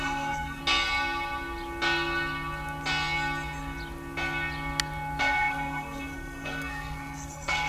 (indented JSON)
{
  "title": "Trsat, Gradina, Zvono",
  "date": "2008-05-12 19:00:00",
  "description": "Bell ringing @ Trsat (Rijeka, HR).",
  "latitude": "45.33",
  "longitude": "14.46",
  "altitude": "129",
  "timezone": "Europe/Zagreb"
}